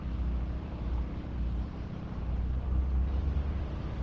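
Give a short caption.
A vehicle engine idling steadily.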